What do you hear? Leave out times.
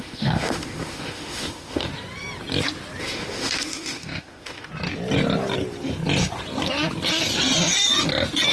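Pen of pigs and piglets grunting and squealing.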